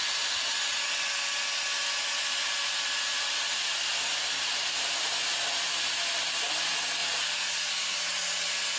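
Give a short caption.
Angle grinder fitted with a paper cutting disc, running and cutting into a clear plastic container: a steady whir and rasp.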